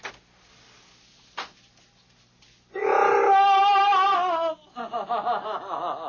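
Two short clicks, then a loud, drawn-out wordless vocal cry with wavering pitch, followed by rhythmic laughter.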